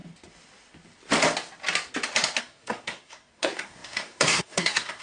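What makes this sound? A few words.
crash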